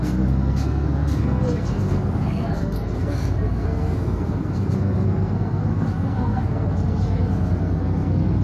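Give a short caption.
City bus interior: the bus's engine drones steadily with road and tyre noise while the bus drives at speed.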